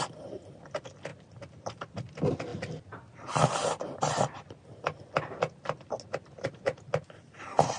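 A person eating hot tomato vegetable soup from a spoon: close slurps at the start, around three and a half to four and a half seconds in, and near the end, with many small clicks and smacks of chewing and of the spoon in between.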